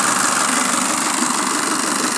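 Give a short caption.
Nissan YD25DDTi 2.5-litre four-cylinder turbodiesel running steadily at idle on a mechanical injection pump fitted in place of its original fuel system.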